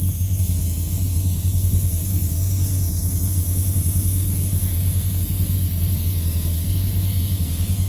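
A steady low engine rumble that pulses rapidly and evenly, with a faint high hiss over it.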